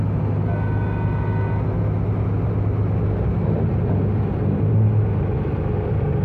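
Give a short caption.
Lit-up semi-trucks rolling past with their diesel engines running in a steady low drone.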